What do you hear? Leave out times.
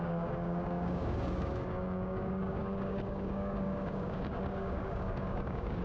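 Mazda MX-5 race car's four-cylinder engine heard from on board under racing load.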